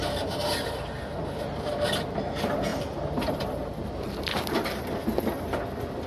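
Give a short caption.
Narrow-gauge forest railway train running, heard from the locomotive cab: a steady low rumble with scattered sharp clicks and knocks of the wheels over the rail joints and points.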